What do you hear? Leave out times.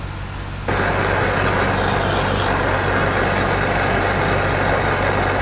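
Rotary tool handpiece running steadily with a white abrasive point, grinding and polishing silver filigree.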